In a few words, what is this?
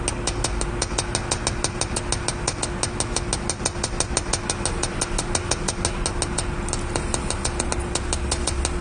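windscreen repair tool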